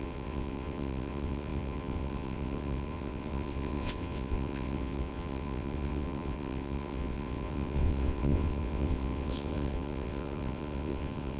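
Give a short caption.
A steady mechanical drone with a constant hum, like a machine running, with a few brief clicks and knocks scattered through it.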